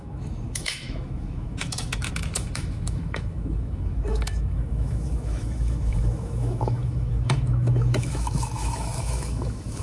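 A soft-drink can's ring-pull snapping open with a short hiss, then a few sharp clicks as the can is handled. From about four seconds in, fizzy soda is poured from the can into a glass, fizzing steadily.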